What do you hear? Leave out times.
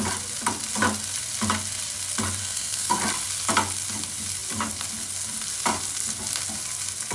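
Onion, carrot and green bell pepper frying in oil in a metal pan, sizzling, while a slotted metal spatula stirs them, scraping and clicking against the pan.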